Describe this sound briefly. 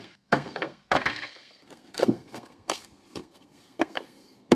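Claw hammer striking the bottom of a pre-hung door's frame.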